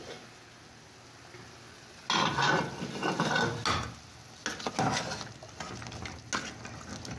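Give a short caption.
Metal ladle clinking and scraping against an aluminium cooking pot while stirring through broth and boiled rabbit meat, in irregular knocks.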